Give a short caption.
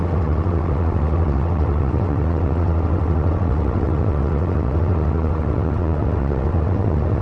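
Steady low drone of a truck's engine with tyre and road noise, heard from inside the cab while cruising at highway speed.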